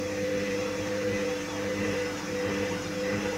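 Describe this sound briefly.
Hoover Dynamic Rapid 14 washing machine running with its drum turning wet laundry: a steady motor hum during a spin with an unbalanced load.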